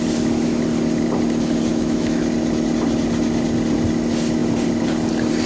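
Pencil shading on a paper art card: faint scratching strokes over a steady low hum.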